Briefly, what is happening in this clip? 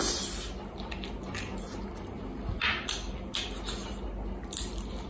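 Rice and curry being mixed by hand on a wooden serving board.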